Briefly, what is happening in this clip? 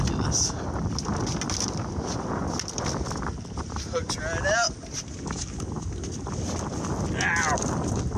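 Wind buffeting the microphone on an open boat, a steady low rumble.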